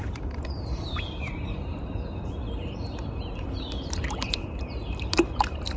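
Light water splashing and dripping as a fish is released by hand into a pond, the small splashes clustering late on. A bird calls with a few short falling whistled notes, over a steady low rumble.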